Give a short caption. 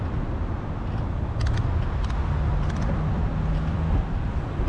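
City street noise heard from a moving bicycle: a steady low rumble of wind and road under passing traffic, with scattered sharp clicks and rattles.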